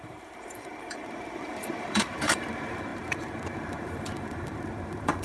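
Single-serve pod coffee brewer running steadily as it heats and pumps hot water into a mug. Two sharp clicks come a little over two seconds in, the second one loud, with another click near the end.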